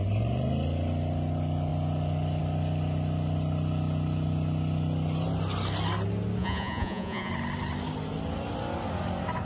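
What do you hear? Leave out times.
Cadillac CTS coupe's engine running steadily at the drag-strip start line.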